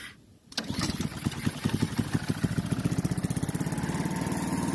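Small single-cylinder lawn-mower-type engine on a mini buggy starting with the choke off: after a short lull it catches about a second in, fires unevenly for a moment, then settles into a steady, fairly quiet run.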